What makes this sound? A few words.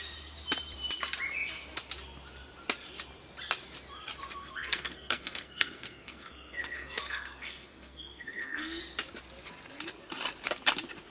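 hoe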